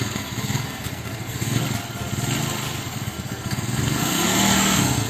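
Yamaha Mio Sporty scooter's small single-cylinder four-stroke engine running, its pitch rising and falling as the throttle is opened and eased off, most clearly in the second half.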